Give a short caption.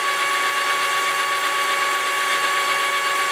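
Metal lathe running at steady speed with a steady high whine, its boring bar cutting inside a spinning aluminium wheel hub.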